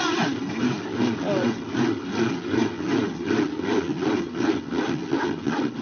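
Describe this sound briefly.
A metal Beyblade spinning top is rip-launched into a clear plastic dome stadium and spins and rattles against the plastic bowl, a dense fast rattle that sets in suddenly at the launch and keeps going steadily.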